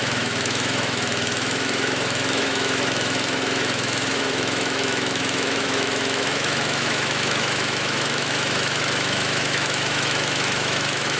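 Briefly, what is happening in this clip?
Mountfield SV150 petrol lawnmower engine running at a steady speed.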